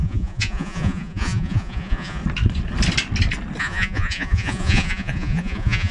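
Wind buffeting the microphone while a sail is handled on deck, with rustling sail cloth and scattered irregular mechanical clicks.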